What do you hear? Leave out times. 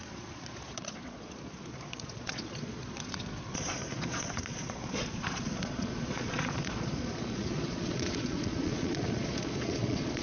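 Campfire crackling.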